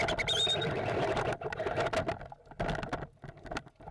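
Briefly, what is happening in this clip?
Underwater spearfishing sound.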